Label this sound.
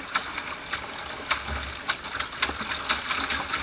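water splashing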